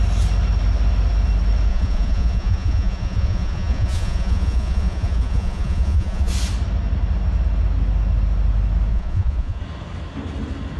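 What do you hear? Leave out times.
Union Pacific diesel locomotive passing close by with a loud, heavy low rumble and a few sharp clicks.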